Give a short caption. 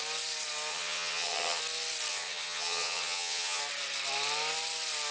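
Brush cutter engine running under load while mowing standing rice.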